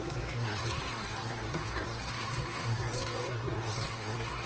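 Kitchen tap running in a steady stream onto goat intestine being rinsed by hand over a steel basin of water in a stainless-steel sink, with a steady low hum underneath.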